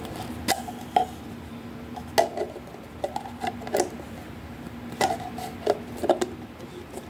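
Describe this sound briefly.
Plastic toy tea set being handled: hollow plastic cups, basket and teapot knocking and clicking against each other.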